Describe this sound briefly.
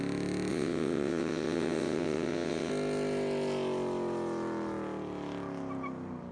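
Chevrolet Silverado pickup's engine revving hard during a burnout with the rear tyres spinning. The engine pitch climbs and holds, drops briefly.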